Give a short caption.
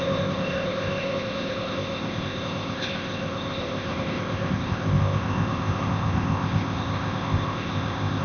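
Car wash machinery running with a steady rushing noise.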